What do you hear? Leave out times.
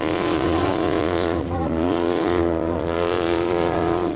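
Formula Offroad hill-climb car's engine revving hard in four bursts of full throttle as it claws up a steep dirt slope.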